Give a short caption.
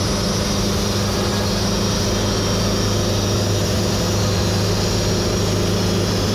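Wood-Mizer portable band sawmill running steadily at working speed.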